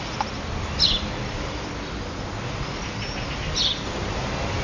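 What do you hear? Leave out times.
Small birds chirping outdoors.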